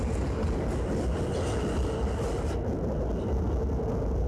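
New York City subway train passing at close range along a station platform: a steady loud rumble of wheels on rail with a steady hum in it. The higher hiss drops away about three seconds in.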